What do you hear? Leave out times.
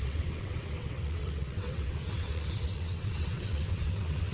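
Freight train cars rolling past on the rails, a steady low rumble that grows louder, with several brief bursts of high wheel squeal.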